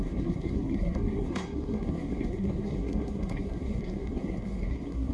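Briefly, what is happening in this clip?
Electric kettle heating water toward the boil: a steady rushing, bubbling noise with a low hum.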